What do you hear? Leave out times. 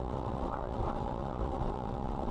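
Car engine and road noise heard from inside the cabin as the car accelerates.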